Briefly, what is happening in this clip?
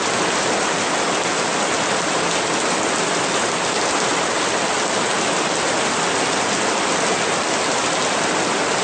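Steady rain falling, an even, unchanging wash of noise with no thunderclaps or gusts standing out.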